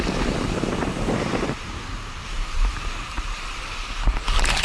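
Sea surf washing and rushing, with wind rumbling on the microphone; the water gets louder near the end.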